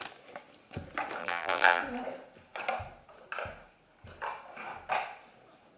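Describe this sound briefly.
Small plastic Polly Pocket toy pieces being handled.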